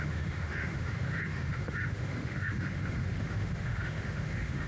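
A flock of domestic ducks quacking, with short calls repeating every half second or so, over a steady low rumble.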